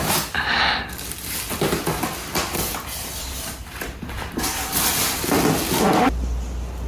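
Polystyrene foam packing blocks scraping and rubbing against each other as they are pulled apart and lifted off, in two bouts of rustling, scraping noise that cut off suddenly near the end.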